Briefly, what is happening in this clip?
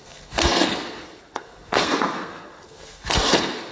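Cricket bat striking balls as pull shots are played.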